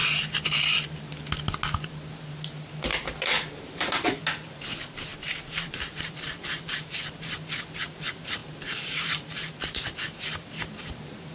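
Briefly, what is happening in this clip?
Plastic spatula scraping and breaking up pressed face powder in a metal compact's pan: scratchy strokes and sharp clicks against the pan.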